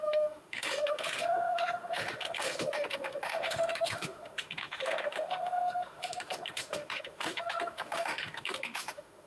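Typing on a computer keyboard: quick runs of key clicks with short pauses between them, stopping shortly before the end.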